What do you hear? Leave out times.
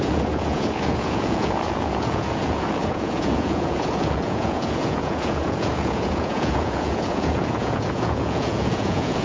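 Mil Mi-17 twin-turbine military helicopter hovering overhead, its main rotor and turbines making a loud, steady throbbing roar.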